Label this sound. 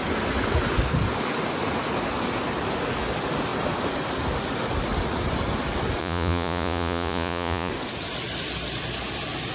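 creek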